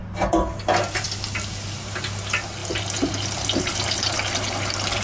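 Buttermilk-coated chicken pieces lowered in a wire basket into the hot oil of an electric deep fryer: a clack of the basket about half a second in, then the oil bubbling and sizzling hard around the wet pieces, a dense crackle that builds and holds.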